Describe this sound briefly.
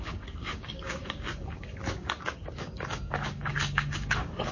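Close-miked eating sounds from a mouthful of rice and chicken skin curry eaten by hand: wet chewing, lip-smacking and many small clicks and squelches.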